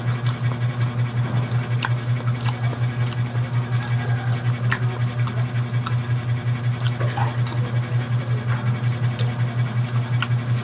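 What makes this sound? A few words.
hum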